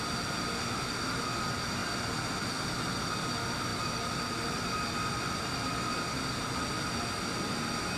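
A steady hiss with a faint hum, unchanging.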